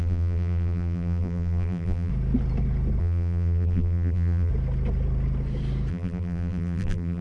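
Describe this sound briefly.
Boat motor running steadily at trolling speed: a constant low hum, with a few scattered clicks and knocks on deck.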